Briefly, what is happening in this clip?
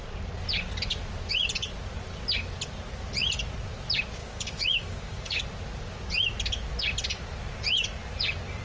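Small garden songbirds chirping.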